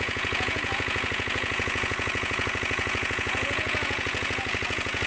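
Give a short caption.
Diesel engine of a shallow-machine irrigation pump running steadily, with water gushing from the outlet pipe into a concrete tank.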